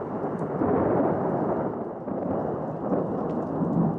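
Thunder rumbling from nearby lightning strikes, swelling loud about a second in and surging again near the end, with rain pattering.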